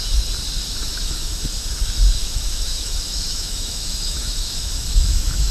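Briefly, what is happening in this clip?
Outdoor ambience: an uneven low wind rumble on the microphone under a steady high-pitched hiss.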